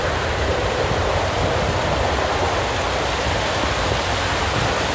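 Steady wind rushing over the microphone: a continuous even hiss with low buffeting.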